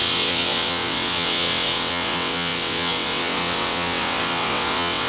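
Bathroom sink tap running, a steady rush of water into the basin.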